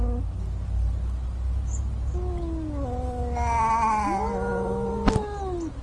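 Two cats yowling at each other in an aggressive standoff: long drawn-out howls that bend up and down in pitch. One howl trails off just after the start, another begins after a short pause, and a second, higher rising voice joins it for the last couple of seconds. A sharp click comes about four and a half seconds in.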